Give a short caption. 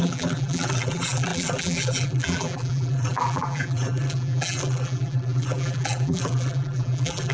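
Wire whisk beating thin flour-and-water batter in a stainless steel bowl: a fast, continuous run of metal clinks and scrapes against the bowl's side, over a steady low hum.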